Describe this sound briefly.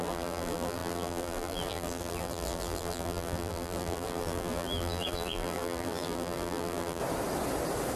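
Wind blowing across a barley field, swelling and easing in slow gusts. Small birds give short quick chirping phrases now and then.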